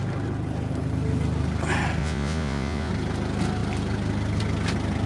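Isuzu Elf 150 camper truck's engine idling steadily, with a few light clicks and knocks over it.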